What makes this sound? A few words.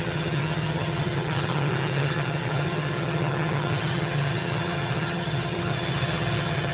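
diesel locomotive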